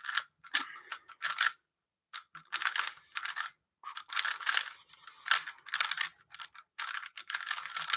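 A plastic speedcube, a GTS3 LM, being turned fast, with rapid clicking of the layers in runs of a second or more broken by brief pauses.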